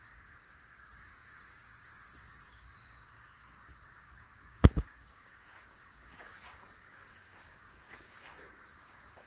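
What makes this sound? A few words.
cricket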